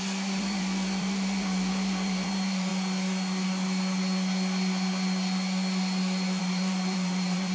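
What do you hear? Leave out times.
Dnipro-M random orbital sander running steadily while sanding an epoxy resin and wood block.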